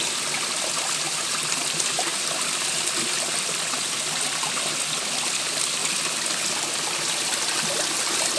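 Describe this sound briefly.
Small waterfall running low, a thin flow of water trickling and splashing down a rock face in a steady hiss.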